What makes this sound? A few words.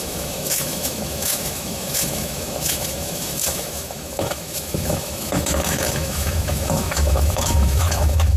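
pot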